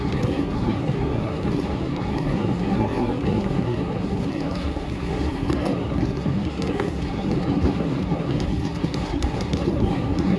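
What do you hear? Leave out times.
Wind rushing over an action camera's microphone on a road bike riding at about 20 mph, mixed with tyre noise on the pavement. The noise is loud and steady.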